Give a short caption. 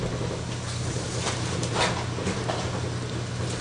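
A steady low hum, with a few faint short clicks scattered through it.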